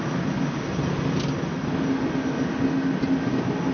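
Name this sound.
engine room machinery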